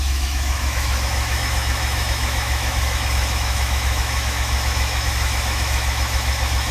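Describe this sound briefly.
Chevrolet Astro's 4.3-litre V6 idling steadily with the engine cover off, running on a freshly replaced fuel injector spider.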